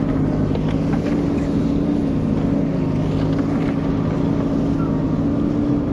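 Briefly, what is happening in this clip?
JCB backhoe loader's diesel engine running steadily while the backhoe digs, heard from inside the operator's cab. It is a loud, even hum whose pitch sags and recovers slightly a few times as the hydraulics take load.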